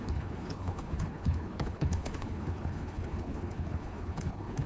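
Typing on a computer keyboard: irregular keystrokes, busiest about a second and a half to two and a half seconds in, over a steady low hum.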